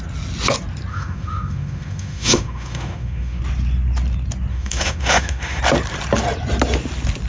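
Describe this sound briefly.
Cleaver chopping down onto a wooden chopping block.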